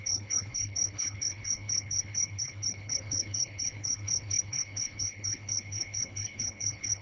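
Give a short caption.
A cricket chirping steadily in an even, fast rhythm of high chirps, with a faint low hum underneath.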